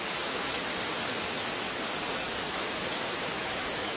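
Steady, even hiss with nothing else in it: a recording's background noise floor.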